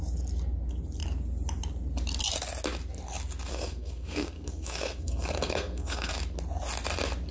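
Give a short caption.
Hard charcoal being chewed close to the microphone.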